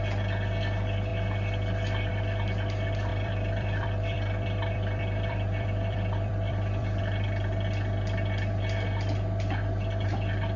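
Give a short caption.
OCA vacuum laminating machine running its vacuum stage, its vacuum pump drawing down the laminating chamber.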